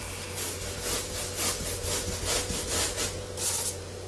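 Bristle brush scrubbing oil paint onto canvas in repeated rasping strokes, about two a second, working the colour over the white ground.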